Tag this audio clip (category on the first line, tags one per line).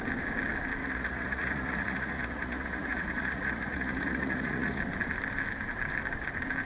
Soundscapes > Nature
data-to-sound
Dendrophone
field-recording
modified-soundscape
nature
phenological-recording
sound-installation
soundscape
weather-data